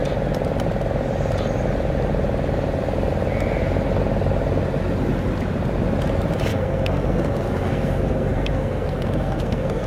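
Houseboat engine running steadily while cruising: a constant drone with a steady hum, and faint scattered ticks over it.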